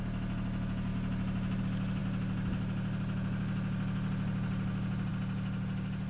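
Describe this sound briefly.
Boat engine idling steadily, a low-pitched hum with an even pulse.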